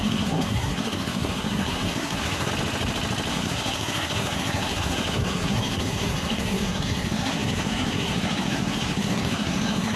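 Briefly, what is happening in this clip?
Engine of a wooden boat running steadily under way, a fast, even chugging that holds the same speed throughout.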